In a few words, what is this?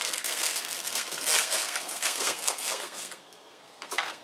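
plastic bag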